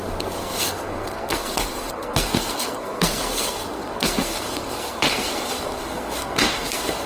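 A series of sharp knocks, some with a smaller knock right after, coming irregularly about once a second over a faint steady background.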